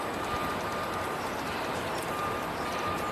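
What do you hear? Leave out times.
Steady outdoor city background noise, an even rumble with no distinct events, with a faint thin high tone that comes and goes.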